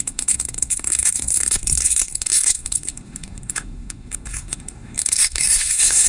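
Battery adhesive strip of a Xiaomi Redmi 9T being peeled and pulled out from under the battery: a crackling, tearing noise in two long stretches, the first right at the start and the second past the middle, with small clicks between. It is the sound of the battery being freed from its glue.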